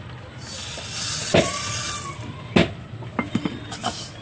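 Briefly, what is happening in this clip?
Mung dal being dry-roasted in a dry karai (wok): a metal spatula stirring and scraping the lentils around the pan, with a few sharp knocks of the spatula on the metal.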